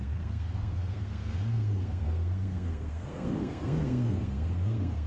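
Yamaha VX Cruiser personal watercraft's engine running under load while it tows a disabled boat on a rope through chop, its pitch rising and falling continually, over rushing water.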